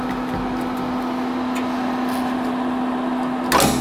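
A steady low hum over faint shop room noise, with a short sharp clatter just before the end.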